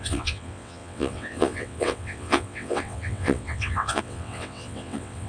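Close-up eating sounds: irregular small clicks and wet smacks, a few each second, from chewing and from fingers picking at rice and fish on a plastic plate, over a faint low hum.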